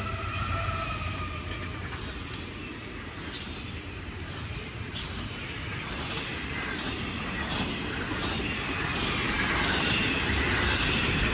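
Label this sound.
freight train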